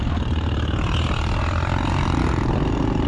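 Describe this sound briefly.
Trail motorbike engine running while riding, with heavy wind rumble on the microphone.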